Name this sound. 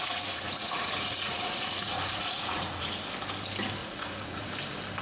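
liquid pouring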